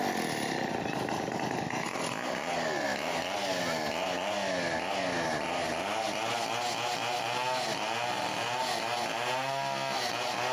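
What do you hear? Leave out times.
Two-stroke chainsaw running.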